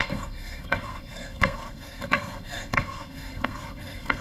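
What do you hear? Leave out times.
Kitchen knife chopping pickled cucumbers on a stone countertop, the blade knocking sharply on the stone.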